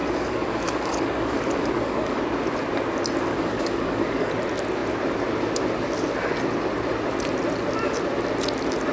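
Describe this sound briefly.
Hand-eating from a steel plate: irregular small wet clicks of chewing and of fingers mixing rice, over a steady background hiss.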